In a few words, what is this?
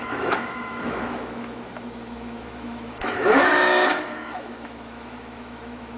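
actuator pump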